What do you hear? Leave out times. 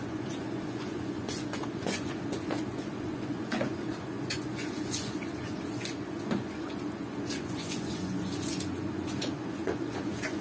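Chicken feet and drumsticks in palo broth simmering in a pot: scattered small pops and clicks over a steady low hum.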